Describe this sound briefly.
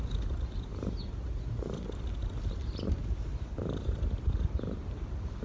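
Ginger cat purring steadily close to the microphone.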